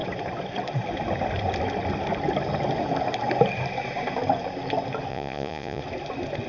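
Underwater ambient noise: a steady watery rush with a few faint clicks scattered through it, heard through the water.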